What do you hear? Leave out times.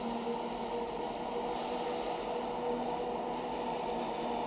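Claas Jaguar forage harvester chopping maize, with the tractor hauling the silage trailer alongside: a steady machine drone with a steady high whine.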